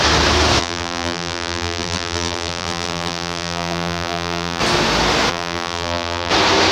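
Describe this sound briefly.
Steady rumbling street-traffic noise heard from inside an empty apartment.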